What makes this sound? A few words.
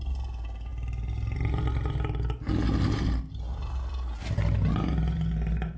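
big cat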